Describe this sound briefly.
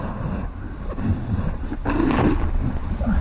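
Sea water rushing and splashing past a surfboard as it rides a wave.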